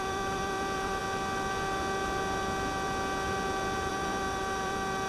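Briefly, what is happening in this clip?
Electric motor and propeller of an FPV Skywalker model plane heard from its onboard camera: a steady high whine with overtones over a rush of air noise.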